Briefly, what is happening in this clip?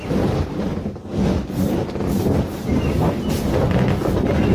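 Large vinyl inflatable wolf ride-on (Puffypaws Timber Wolf) being bounced on: its air-filled vinyl creaks, rubs and rumbles in uneven swells. A few short, faint squeaks come through.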